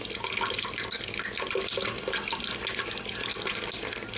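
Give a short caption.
Thin stream of water from a kitchen faucet running into a stainless steel sink, a steady trickle with many small irregular splashes and drips.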